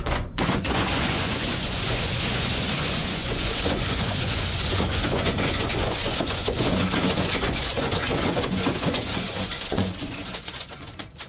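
The world's largest blender shredding a keyboard: a dense clattering crash of breaking plastic and parts over the steady hum of the running machine. It starts suddenly and eases off near the end.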